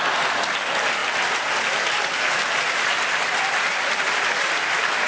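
Large theatre audience applauding steadily, an applause break in response to a stand-up comedian's punchline.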